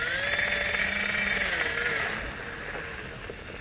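Portable mini blender bottle's motor running with its blades churning milk and mango pieces: the whine rises as it spins up, holds, then falls and stops about two and a half seconds in.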